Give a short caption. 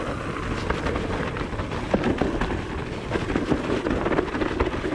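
Wind buffeting the microphone while a Propain Ekano e-mountain bike is ridden along a trail, with tyre noise and scattered knocks and rattles from the bike over rough ground.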